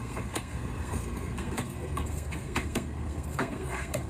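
A heavy cleaver chopping through fish onto a wooden log chopping block: about six sharp chops at uneven intervals, over a steady low hum of background noise.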